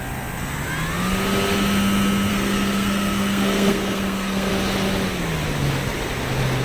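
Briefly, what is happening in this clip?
Wind rushing over a wing-mounted camera on a Parkzone Radian electric glider in flight, with the hum of its brushless electric motor and propeller.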